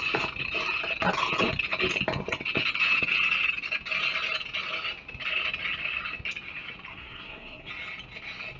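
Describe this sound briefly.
Continuous metallic jangling and rattling with scrapes and clicks: loose gear on a police officer moving with a body-worn camera.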